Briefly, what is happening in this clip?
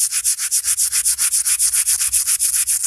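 Stiff brush scrubbing rapidly back and forth over a wet, rusty pocket knife blade, scouring off rust and dirt in soapy water.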